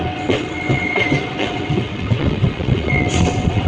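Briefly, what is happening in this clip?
Train running, heard from aboard the coach: wheels clattering over rail joints and points.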